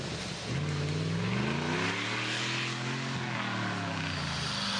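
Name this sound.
car engine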